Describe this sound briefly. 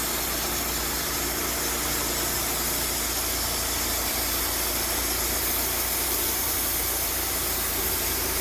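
Engine of a portable band sawmill running steadily, with no change in speed.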